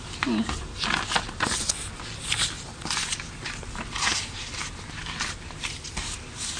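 Soft, scattered rustles and brushing of paper book pages and bedding under a child's hands, in short bursts about one or two a second, with a brief faint vocal sound about half a second in.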